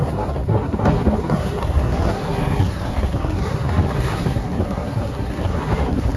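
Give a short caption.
Steady wind buffeting the microphone over water rushing and splashing along the hull of a Flicka 20 sailboat moving briskly under sail in a fresh breeze, with a few brief louder gusts or splashes.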